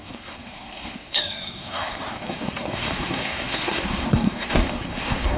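Elephants moving about at close range: a short sharp click with a brief ring about a second in, then rustling that grows louder, with a few dull thumps in the second half.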